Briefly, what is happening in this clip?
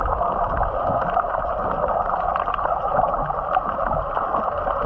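Steady rushing noise of a yacht under way at sea: water rushing and gurgling along the hull over a low rumble.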